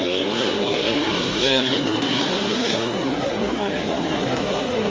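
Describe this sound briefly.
Dirt bike engine running under load on a trail ride, its revs rising and falling as the throttle opens and closes, with wind rushing over a helmet-mounted microphone.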